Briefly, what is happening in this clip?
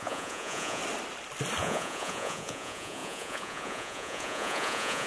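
Small waves washing onto a pebbly beach.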